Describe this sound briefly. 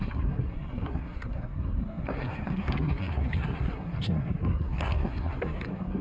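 Wind buffeting the microphone over water lapping and splashing against a sit-on-top fishing kayak's hull, with a few brief sharper splashes.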